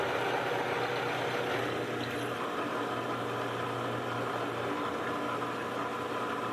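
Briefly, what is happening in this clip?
Drill press running with a 3/16-inch bit drilling through steel water pipe.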